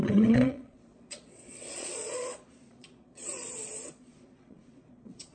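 A man making wordless vocal noises: a short hum through closed lips that rises in pitch, then two long breathy exhalations with a faint voiced tone in them.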